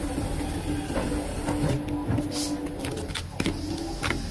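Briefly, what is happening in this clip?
Photocards and clear plastic card sleeves being handled and shuffled by hand: rustling.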